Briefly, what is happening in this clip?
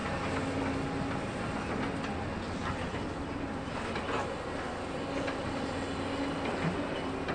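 Doosan excavators' diesel engines running steadily under load, with irregular knocks, scrapes and clatter from their buckets and thumbs working through barn demolition debris.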